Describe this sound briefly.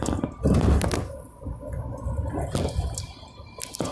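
Interior of a moving bus.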